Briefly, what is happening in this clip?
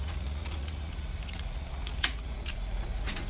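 Plastic wiring-harness plugs being unclipped and pulled off a washing machine's control board: scattered small clicks and rattles.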